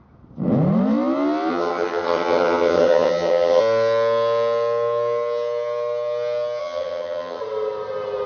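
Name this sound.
siren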